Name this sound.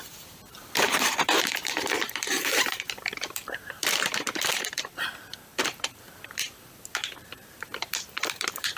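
plastic bag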